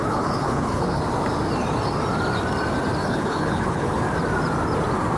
Contención Island Day 81 outer northeast - Walking to the sounds of Contención Island Day 81 Friday March 26th
The Drive Moor Crescent Moor Road South Rectory Road
A chill wind gusts
in the early dawn
gulls cry above the street
A street-front hedge
dark green dotted with red
a gatepost rots